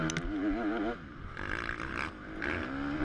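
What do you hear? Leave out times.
A 450-class motocross bike's engine, heard from the rider's helmet, revving up and falling back again and again through gear changes and corners.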